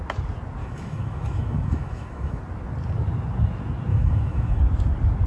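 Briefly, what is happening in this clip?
A steady low rumble.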